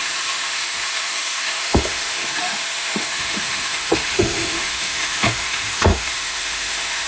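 Diced chicken and onion sizzling steadily in a hot wok, stirred with a wooden spatula that knocks against the wok about six times; the loudest knock comes about five and a half seconds in.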